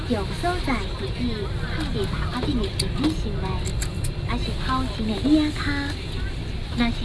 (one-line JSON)
{"title": "Kaohsiung International Airport, Taiwan - In the cabin", "date": "2014-11-02 13:35:00", "description": "In the cabin", "latitude": "22.57", "longitude": "120.34", "altitude": "12", "timezone": "Asia/Taipei"}